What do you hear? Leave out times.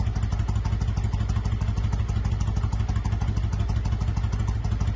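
1999 Kawasaki Vulcan Nomad 1500's V-twin engine firing up and running.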